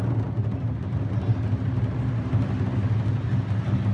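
Several taiko drums played in a fast roll, the strokes running together into a steady, loud, low rumble.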